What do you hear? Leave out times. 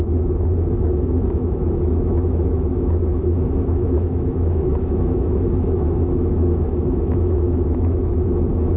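Steady, loud low rumble of wind and road noise picked up by a bicycle-mounted action camera at riding speed, unchanging throughout.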